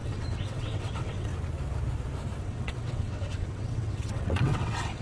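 Aloe vera leaf being peeled by hand on a wooden cutting board, the skin pulled away from the wet gel, with one sharp, loud knock about three-quarters of the way in. A low steady background rumble and faint bird chirps run underneath.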